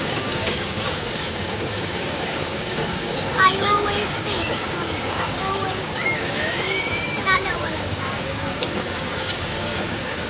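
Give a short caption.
Steam traction engines hissing steam, with people talking nearby.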